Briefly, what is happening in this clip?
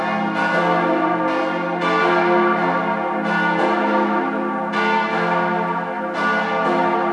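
The four swinging church bells of the Rorschach Reformed church, cast by Rüetschi of Aarau in 1904 and tuned F° A° c' f' as an F-major chord, ringing together in full peal. The strokes overlap continuously over a lingering deep hum.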